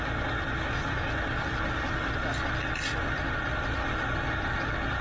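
Steady rumble of a dive boat's engine running, with a brief crinkle of plastic film about two and a half seconds in as an onigiri wrapper is pulled open.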